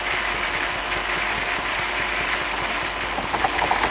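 Steady low hiss of a desk microphone's background noise, with a few faint clicks near the end.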